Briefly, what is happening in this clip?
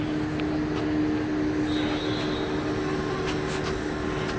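A steady engine hum: one low, unchanging tone with its overtones, over a background of outdoor noise, with a few faint clicks.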